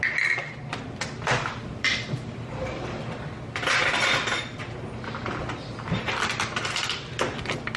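Kitchen clatter: a series of sharp clicks and knocks of utensils and containers being handled, with a brief noisy scrape about halfway through and a quick cluster of clicks near the end, over a low steady hum.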